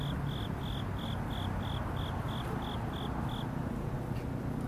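A regular series of short, high-pitched chirps, about three a second, that stop about three and a half seconds in. Under them runs a steady low hum of city background noise.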